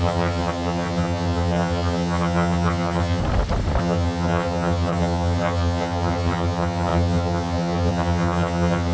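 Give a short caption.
Wind rushing over the microphone of a pontoon boat under way.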